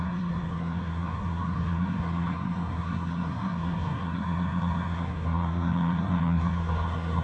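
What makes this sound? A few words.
tractor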